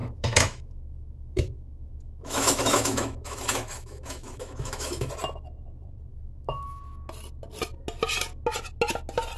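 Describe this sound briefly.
A spoon scraping and clicking against a metal can as sweetened condensed milk is emptied into a glass blender jar.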